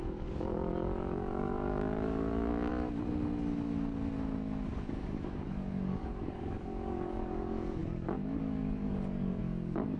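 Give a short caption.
2021 Yamaha YZF-R3's parallel-twin engine through an Akrapovic full exhaust, heard from the rider's seat.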